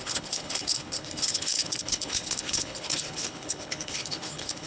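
Hard plastic parts of a Transformers Armada Cyclonus action figure clicking and scraping as the small Minicon figure is pushed and fitted into the toy by hand. Three sharper clicks come a little past two seconds in.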